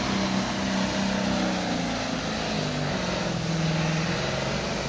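Heavy super stock diesel pulling tractor's engine running hard under load down the pulling track, a steady engine drone whose pitch shifts a little as it goes.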